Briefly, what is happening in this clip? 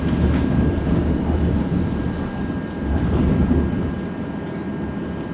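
Helsinki city tram running along its rails, heard from inside the car. The wheels rumble, with scattered clicks and knocks over a steady high whine.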